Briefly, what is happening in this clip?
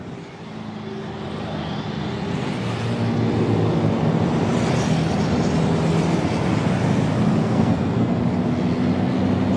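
A diesel locomotive hauling a passenger train approaches, its engine growing steadily louder.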